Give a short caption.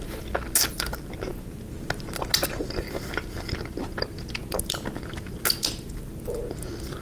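Close-miked chewing and mouth sounds as a fried chicken wing is stripped of its meat off the bone.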